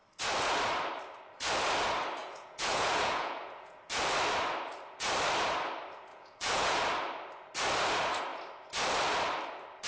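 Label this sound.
pistol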